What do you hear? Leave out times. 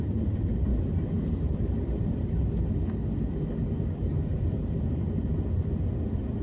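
Airliner cabin noise while taxiing: a steady low rumble.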